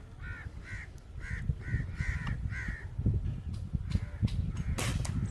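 A crow cawing about eight times in quick succession, followed near the end by a single sharp crack.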